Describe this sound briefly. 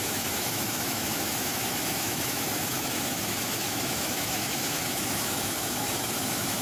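Waterfall rushing steadily: a constant, even hiss of falling water.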